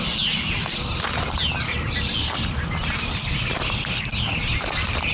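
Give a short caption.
Footsteps on gravel, a scattered handful of crunching steps, over a low steady wind rumble on the microphone, with birds chirping in the background.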